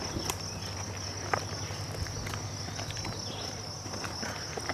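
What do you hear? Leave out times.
Insects in the woods buzzing in one steady, high drone, with light footsteps scuffing on a rocky dirt trail.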